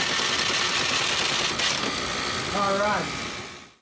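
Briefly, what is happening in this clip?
IBM 1403 impact line printer printing continuously at speed, a loud, dense, cacophonous mechanical chatter, while it runs the powers-of-2 demonstration printout.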